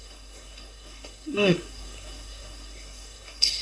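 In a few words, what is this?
fork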